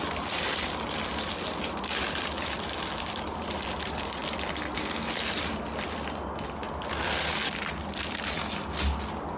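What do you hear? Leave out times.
Clear plastic snack wrapper crinkling and rustling as it is handled and opened, in irregular bursts.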